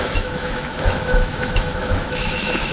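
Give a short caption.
Rumbling noise of a mountain bike ride picked up by a GoPro.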